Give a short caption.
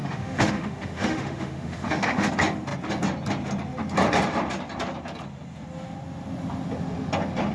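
Hyundai crawler excavator's diesel engine running as the machine works.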